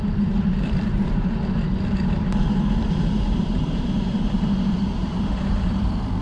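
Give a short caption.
Steady wind rush on the camera microphone with tyre and road noise from a road bicycle coasting down a gentle slope.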